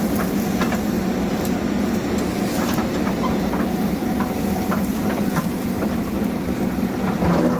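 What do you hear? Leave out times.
JCB backhoe loader's diesel engine running steadily under load, with irregular knocks and scraping as the bucket digs into dirt and stones.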